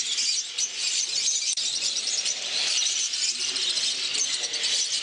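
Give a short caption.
A large chorus of small caged birds chirping and twittering together: many overlapping high chirps with no pause.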